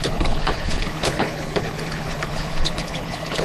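Steady low hum of an offshore fishing boat running, with many irregular sharp clicks and knocks.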